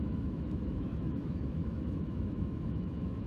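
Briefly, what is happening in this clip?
Airbus A319 cabin noise in the climb after take-off: the steady roar of its two CFM56 engines and the rushing airflow, heard inside the cabin, with a faint steady whine over it.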